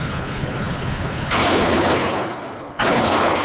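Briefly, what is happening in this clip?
Handgun shots from a .40 cal Smith & Wesson M&P Shield pistol in an indoor range, each with a long ringing tail.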